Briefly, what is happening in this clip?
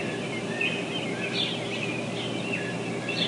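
Steady hum of refrigerated container units with birds chirping over it.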